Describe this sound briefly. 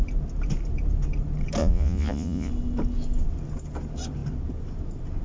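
Car heard from inside the cabin, rolling slowly with a steady low rumble and scattered knocks.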